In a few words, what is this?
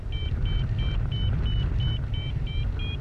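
variometer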